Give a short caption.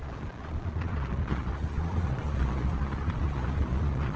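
Steady rush of wind on the microphone mixed with road noise from a moving car.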